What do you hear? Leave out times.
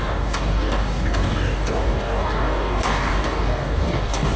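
Long women's doubles badminton rally.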